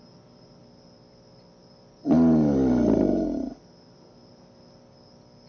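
An American alligator bellows once: a single call about a second and a half long that starts about two seconds in and falls slightly in pitch. A faint steady hiss runs underneath.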